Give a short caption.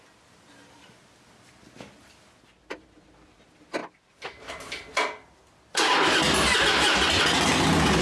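A few light clicks and knocks of handling.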